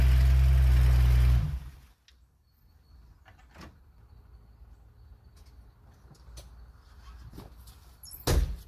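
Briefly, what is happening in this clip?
Jeep Wrangler engine running.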